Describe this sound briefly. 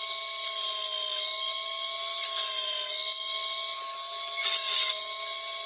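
Flexible-shaft rotary tool running at a steady high whine as it drills small holes in a plastic model spaceship hull.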